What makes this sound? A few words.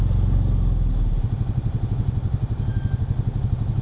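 ATV engine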